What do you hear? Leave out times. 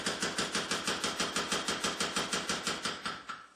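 Abrasive grinding wheel shaping a steel knife blank, a steady grinding hiss that cuts out briefly a few times.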